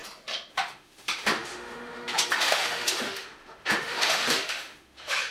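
A dog whining in a few drawn-out, pitched cries, the longest lasting over a second near the middle.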